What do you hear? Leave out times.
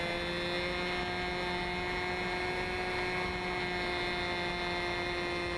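The two-stroke glow engine of an RC Telemaster model plane runs in flight, heard close up from a camera on the airframe.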